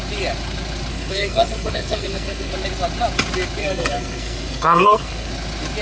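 Steady low engine and road noise inside an SUV's cabin as it moves, with faint talk. A brief loud shout with a rising pitch comes about four and a half seconds in.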